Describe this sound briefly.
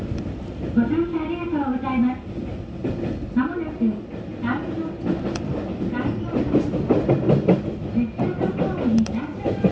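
Running noise heard inside a Kashii Line commuter train (a BEC819 battery electric unit) moving at speed.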